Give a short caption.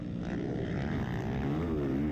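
Motocross bike engine heard from on board while racing.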